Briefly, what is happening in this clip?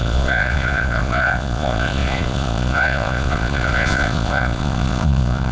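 Crowd voices.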